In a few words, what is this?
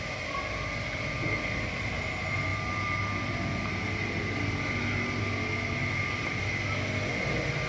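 vehicle horn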